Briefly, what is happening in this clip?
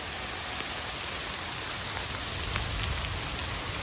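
Rain falling steadily.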